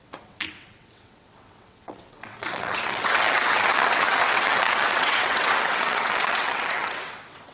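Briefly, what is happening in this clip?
A few sharp clicks of snooker balls.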